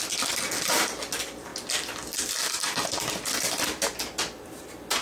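Trading cards being handled and slid off one another, a run of short papery swipes and flicks. The strongest comes about a second in, and they thin out near the end.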